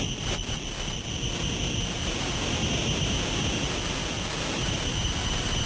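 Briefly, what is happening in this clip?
Loud, heavily distorted, effects-processed logo audio: a dense, harsh wash of noise with a steady high tone held throughout.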